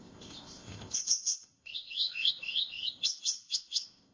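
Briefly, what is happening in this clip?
Konin sunbird singing.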